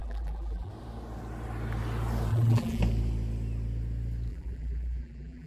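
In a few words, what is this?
vehicle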